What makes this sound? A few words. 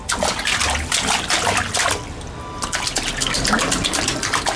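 water splashing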